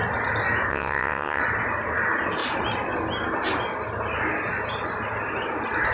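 Small birds chirping in the background, with two short sharp clicks about a second apart near the middle as a hose connector is fitted onto the pressure washer's brass pump inlet.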